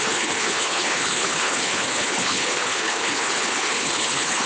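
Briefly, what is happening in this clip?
Large fountain's water jets spraying up and splashing back into the basin: a steady, unbroken rush of falling water.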